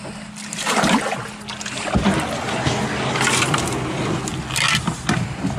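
Kayak being paddled along a creek: paddle splashes and a few sharp knocks against the hull, over a steady low hum.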